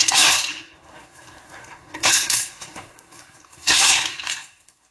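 Handfuls of washed stones dropped into a white-coated pressure cooker pot, clattering against the pot and each other three times in quick, short rattles.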